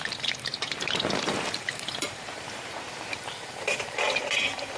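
Urad-dal fritter deep-frying in hot oil, sizzling steadily, with a few sharp clinks of a metal utensil against the pan, one about two seconds in and several near the end.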